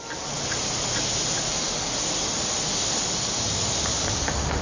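A steady high hiss that fades in at the start, with a few faint scattered clicks and two sharper clicks near the end.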